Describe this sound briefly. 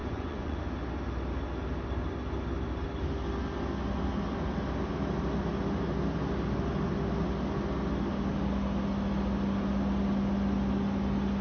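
A 60 hp rotary screw air compressor with its 20 hp booster compressor running steadily: a dense, even machine noise.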